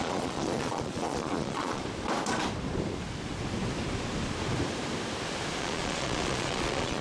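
Hurricane Sandy's storm wind rushing steadily, buffeting the microphone, with a few sharp knocks in the first three seconds.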